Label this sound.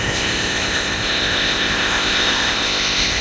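surf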